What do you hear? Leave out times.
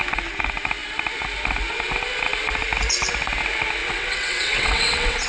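Go-kart heard from on board: its motor's whine rising and falling in pitch with speed through the corners, over a steady low rumble and a rattle of frequent small knocks from the chassis on the track.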